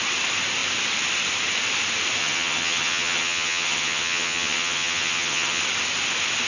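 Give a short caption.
Brown floodwater from a river swollen by heavy rain rushes steadily over a low concrete weir.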